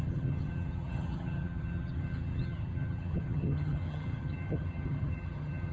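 Distant BNSF diesel locomotive approaching: a steady low engine rumble, with a few scattered knocks in the second half.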